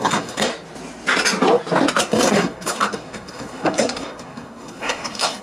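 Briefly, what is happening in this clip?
Hard plastic toolbox parts clattering as they are handled: the lids, latches and organizer bins of a Husky Connect rolling tool system, with runs of clicks and knocks in several bursts and quieter gaps between.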